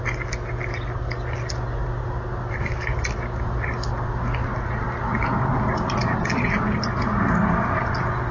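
Domestic cat crunching dry kibble from a ceramic bowl: many small, irregular crunches, over a steady low hum.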